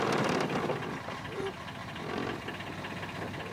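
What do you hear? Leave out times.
Ride-on miniature railway train running along its track.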